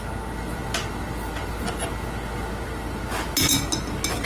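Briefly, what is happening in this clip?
Adjustable steel wrench clanking against steel.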